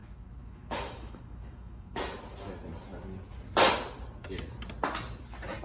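A few irregular knocks and thuds, the loudest about three and a half seconds in, as hollow plastic game balls are handled and gathered on a foam-tiled robotics field.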